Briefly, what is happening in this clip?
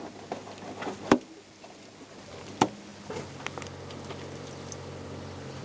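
An engine running steadily on the work site.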